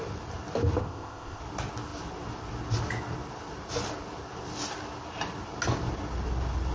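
Scattered light clicks and knocks of a hinged electric flatbread press being worked by hand, its lid opened and thin dough discs lifted off the metal plate, about one tap a second. A low steady rumble comes in near the end.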